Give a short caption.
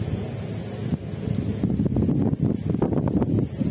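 Wind buffeting the microphone.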